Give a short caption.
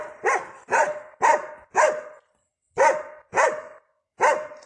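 Cadaver search dog barking.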